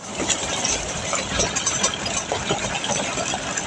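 A safari 4x4 driving on a gravel road: the engine runs steadily under the crunch of tyres on loose gravel and a busy rattle from the vehicle's body.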